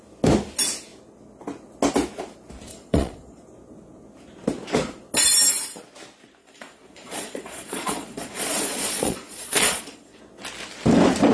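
Cardboard shipping box being handled and opened on a stone countertop: several sharp knocks, a brief tearing noise about four and a half seconds in, then crackling of the plastic bag around a jersey as it is pulled out, and a loud knock near the end.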